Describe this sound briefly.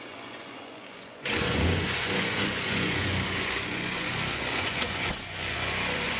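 A few metal clinks from a wrench on a drain pipe fitting.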